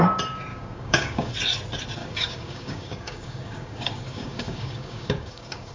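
Metal spoon stirring a thick chocolate spread and crushed biscuit mixture in a stainless steel saucepan, scraping and clinking against the pan. There are two loud knocks of metal on the pan right at the start, then lighter scattered clinks.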